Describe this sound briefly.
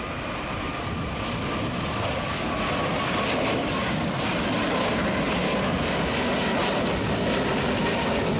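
Jet airliner engines in three clips cut together. First a twin-engine Boeing 777 taxiing.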